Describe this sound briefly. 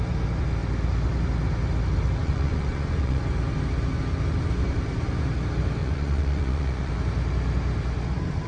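Dennis Trident double-decker bus's diesel engine and Voith automatic gearbox heard from inside the saloon. The bus slows with a falling gearbox whine.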